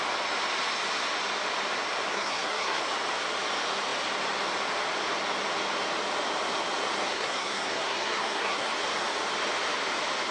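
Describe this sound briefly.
Airbus A350's Rolls-Royce Trent XWB jet engines running at taxi power: a steady jet hiss with a few faint, steady high tones through it.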